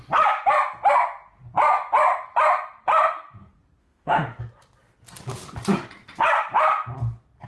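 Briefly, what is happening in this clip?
A West Highland White Terrier barking in repeated bursts of three to five quick barks, with short pauses between the bursts.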